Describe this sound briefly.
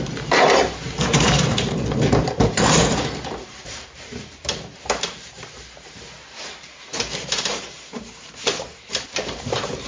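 A petrol lawnmower being moved about on a wooden workbench and wiped down with a rag.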